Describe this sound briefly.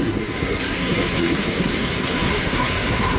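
Polregio regional passenger train running into the station and slowing past close by: wheels rumbling on the rails.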